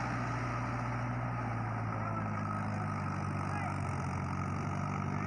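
Mahindra 575 DI tractor's four-cylinder diesel engine running steadily under load while working a rotavator through flooded paddy mud, its note shifting slightly about one and a half seconds in.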